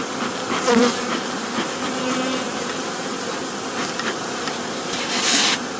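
Honey bees buzzing steadily from a crowded open hive, with bees all the way down to the bottom box. A brief sharp knock comes about half a second in, and a short hiss of a bee smoker's puff comes near the end.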